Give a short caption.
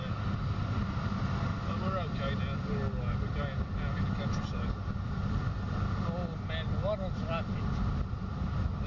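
Steady low rumble of tyres and engine heard inside a car's cabin at motorway speed.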